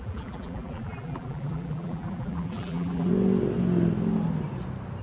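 A motor vehicle passing by, its engine note growing louder for a couple of seconds and then fading away.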